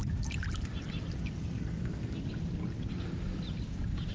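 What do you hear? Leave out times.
Pond water splashing and sloshing at the surface as koi take food from a hand, over a steady low sound of moving water.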